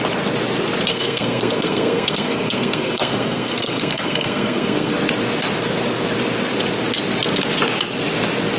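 Irregular metal clicks and clinks of a perforated steel lid being set onto a mesh strainer basket and fastened at its rim clasps. The sharpest clack comes near the end, over a steady background hum.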